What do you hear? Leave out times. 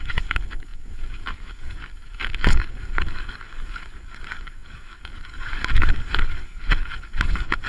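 Mountain bike rolling over a rough trail, heard through a camera mounted on the bike: the bike and mount rattle with irregular sharp knocks from bumps.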